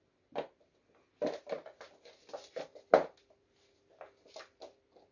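A kitten's paws and claws tapping and scraping against a glass patio door and its plastic frame, in a run of short irregular taps and scratches, the loudest about three seconds in.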